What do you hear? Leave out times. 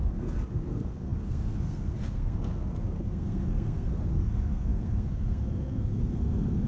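Steady road and engine rumble inside a moving car's cabin.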